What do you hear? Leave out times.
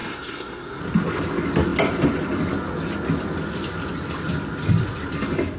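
A metal ladle stirring and scooping mussels and clams in a stainless steel pan, with shells clattering against each other and the pan.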